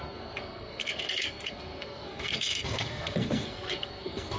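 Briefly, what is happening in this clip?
CIMEC AML can filling and seaming monoblock running.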